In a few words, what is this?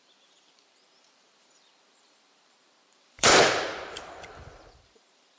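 shotgun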